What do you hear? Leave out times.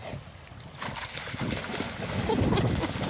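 Labradors splashing through shallow river water as they wade and tug on a stick together, over the rush of the flowing river.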